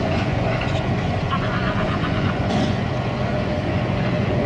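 Valach VM R5-420 five-cylinder radial engine of a half-scale Klemm Kl 25 model aircraft droning steadily in flight overhead.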